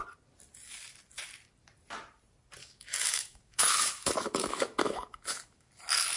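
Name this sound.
containers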